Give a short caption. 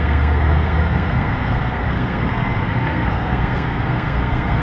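Steady mechanical engine hum.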